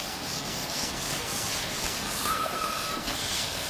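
Felt duster wiping marker off a whiteboard in quick repeated strokes, a hissy rubbing, with a thin steady tone for about a second midway.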